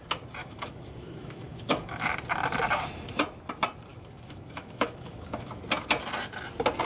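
Scattered small plastic clicks and knocks as wiring-harness connectors are pried loose and worked through a hole in an ECU box with a screwdriver, with a short rubbing scrape about two and a half seconds in.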